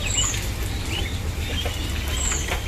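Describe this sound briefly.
Ducklings peeping faintly over a steady low rumble.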